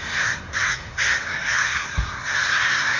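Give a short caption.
A large flock of birds calling continuously, many calls overlapping without a break.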